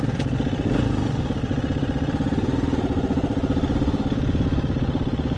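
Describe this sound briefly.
Dirt bike engine running steadily while riding.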